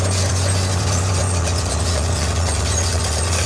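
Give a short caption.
Caterpillar D7R Series 2 bulldozer's diesel engine working under load as it pushes dirt, its pitch rising and falling several times as the engine revs and lugs.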